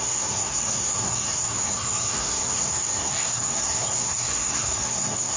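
A steady high-pitched insect trill, crickets, with motor oil being poured from a plastic jug into a funnel faintly beneath it and a light tick or two partway through.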